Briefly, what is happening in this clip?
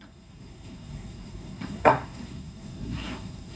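Dishes and cutlery clattering as they are handled and set down.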